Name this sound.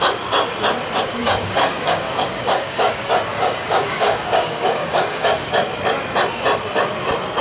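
model locomotive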